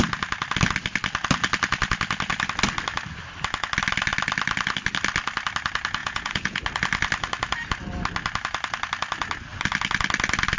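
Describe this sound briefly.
Machine-gun fire with blank cartridges in a battle reenactment.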